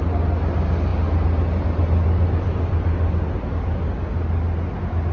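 Steady low rumble with a constant deep hum underneath and an even wash of noise over it, the background noise of an underground train-station passageway. It holds level, with no distinct events.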